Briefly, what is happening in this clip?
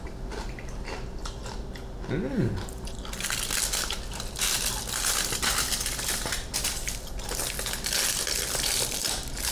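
Close-up crunching of a tortilla chip being chewed.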